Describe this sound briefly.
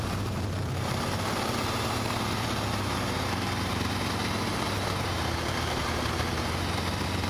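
Syma X8 quadcopter's motors and propellers running steadily, heard from a camera on the drone itself, with a whine whose pitch drifts slightly up and down as it manoeuvres, over a constant rush of air.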